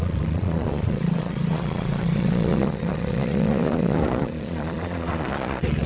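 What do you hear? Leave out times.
Motorcycle engine running while being ridden.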